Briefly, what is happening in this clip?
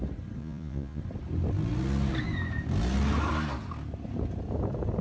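A car engine running and revving, its pitch rising and falling several times over a low steady hum, with street noise.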